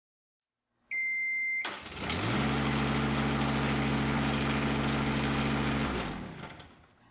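A short high beep, then an engine starts, runs steadily for about four seconds and winds down.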